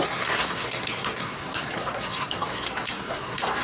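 Border Collie puppies lapping and chewing soft food from a shared bowl: faint, irregular wet smacks and clicks.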